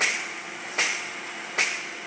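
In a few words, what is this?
printing machinery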